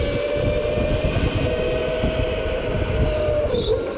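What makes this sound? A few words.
go-kart engine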